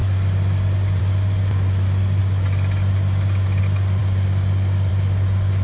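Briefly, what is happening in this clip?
A tractor's diesel engine runs steadily under ploughing load at about 2,000 rpm, heard from inside the cab.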